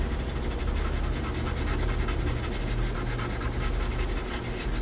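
Colored pencil scratching softly across paper as a drawing is shaded, over a low steady hum.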